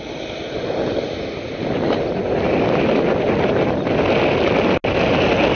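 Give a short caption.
Wind and road noise on a bicycle-mounted camera while riding along.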